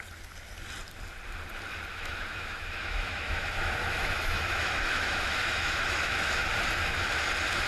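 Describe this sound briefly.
Wind buffeting the action camera's microphone and skis hissing over the snow during a downhill run.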